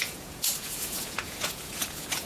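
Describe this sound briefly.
Light, scattered clicks and ticks of a small metal carburetor and a screwdriver being handled in plastic-gloved hands as the screwdriver tip is fitted into the main jet.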